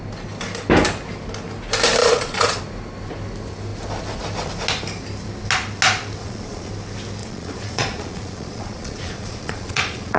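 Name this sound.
spoon and pan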